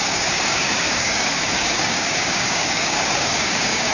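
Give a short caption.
Waterfall falling onto rocks and into a pool, a steady, unbroken rush of water heard close up.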